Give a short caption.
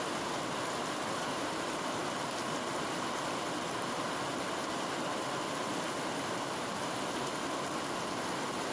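Heavy rain falling steadily, splashing into a brimming plastic rain barrel and onto the garden around it: an unbroken hiss of rain and splashing water.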